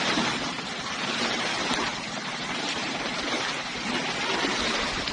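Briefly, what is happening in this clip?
Steady rushing noise of wind and sea at the shoreline under a storm, with gusts buffeting the microphone.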